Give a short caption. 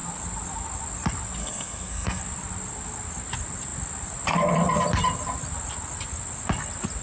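A basketball bouncing on an outdoor asphalt court in single sharp thuds.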